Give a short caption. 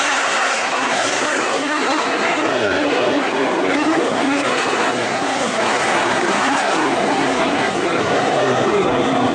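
A pack of IMCA Sport Mod V8 race cars running at speed on a dirt oval, their engine notes rising and falling as they race past and through the turns.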